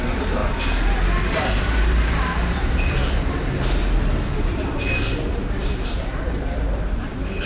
Via di Cavana, Trieste, Italy - outside coffee bar ambience
afternoon ambience in front of a typical coffee bar
(SD702, DPA4060)